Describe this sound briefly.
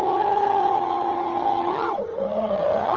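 FPV quadcopter's brushless motors and propellers whining, heard from its onboard camera.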